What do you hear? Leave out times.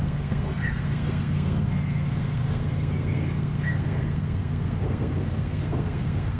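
Wind buffeting the microphone over the steady drone of a motorboat engine and rushing water, as the boat tows the tube at speed.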